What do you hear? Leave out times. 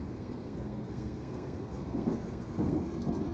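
Berlin U9 U-Bahn train running between stations, heard from inside the car.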